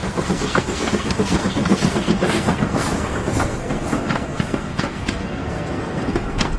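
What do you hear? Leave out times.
BR Standard Class 2 steam locomotive hauling a train of coaches, its sound growing steadily louder as it approaches.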